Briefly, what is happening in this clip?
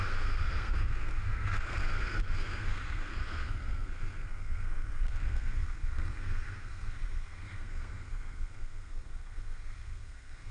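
Wind buffeting the camera microphone as a skier runs down a groomed slope, with a steady hiss of skis sliding on packed snow.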